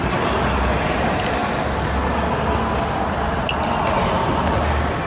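Steady room noise of a large sports hall with a low hum, broken by one sharp click about three and a half seconds in.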